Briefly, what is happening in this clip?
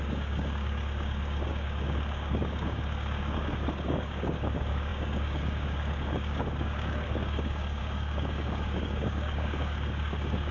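Cessna 152's four-cylinder Lycoming engine and propeller running steadily at low power after start-up, heard from inside the cabin as an even low drone.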